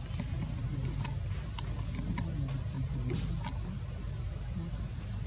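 Steady high-pitched insect drone of forest crickets or cicadas, with a low rumble underneath and a scatter of sharp clicks between about one and four seconds in.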